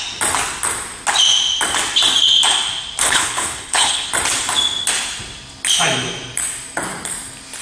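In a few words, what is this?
table tennis ball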